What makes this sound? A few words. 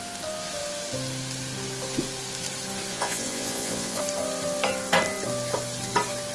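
stirring pan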